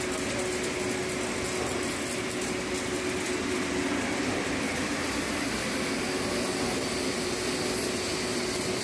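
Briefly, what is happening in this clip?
Steady workshop noise: a constant electrical hum and the whir of a large pedestal fan.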